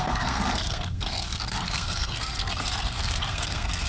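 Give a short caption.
Hand-cranked coffee grinder grinding beans: a fast, continuous crackle of clicks.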